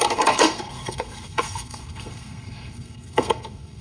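Hard white plastic parts of a self-watering planter knocking and clicking together as they are handled: a quick run of knocks in the first second, then a single knock about one and a half seconds in and another near the end.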